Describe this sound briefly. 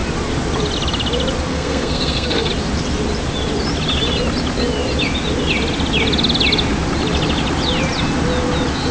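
Small wild birds chirping and twittering in short, high phrases scattered throughout, over a steady low background rumble.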